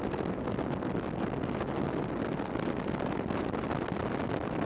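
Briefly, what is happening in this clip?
Motorcycle riding at a steady cruising speed: a steady rush of wind over the microphone with the engine and tyre noise blended beneath it.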